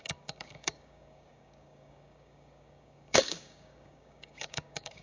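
A .22 Brocock Sniper XR Sahara pre-charged pneumatic air rifle fires one shot about three and a half seconds in: a sharp crack with a short ringing tail. Quick runs of light metallic clicks come shortly before and after the shot as the action is worked.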